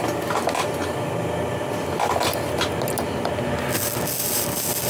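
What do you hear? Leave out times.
Small clicks and taps of a soldering iron and pliers against the metal rods and plates of a slot car chassis being soldered.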